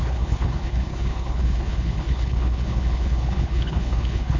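Steady low rumble of a car's engine and road noise heard from inside the cabin, moving slowly in traffic.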